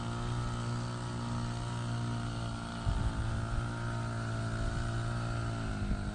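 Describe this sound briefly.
An engine running steadily nearby.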